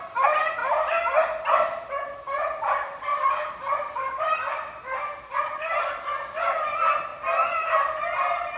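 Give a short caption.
A pack of beagles baying on a rabbit's trail, many voices overlapping in a continuous chorus.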